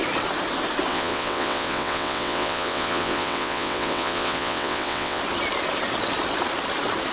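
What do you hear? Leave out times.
Running water with a steady, even rush.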